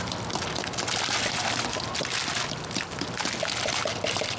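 Cornstarch poured into a plastic wading pool of soapy water: a rushing, splashing pour with scattered sharp clicks. Toward the end a quick run of short pitched pips, about four a second, sets in.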